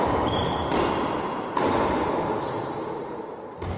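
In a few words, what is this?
tennis ball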